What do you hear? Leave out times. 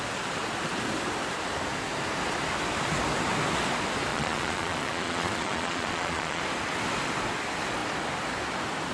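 Sea surf washing steadily on the shore, a continuous rush of waves that swells and eases slowly.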